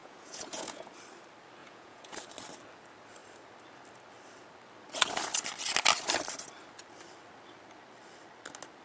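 Pages of a paper instruction booklet being turned by hand. Brief rustles come about a second and about two and a half seconds in, a longer and louder flurry of page-turning follows past the middle, and a short rustle comes near the end.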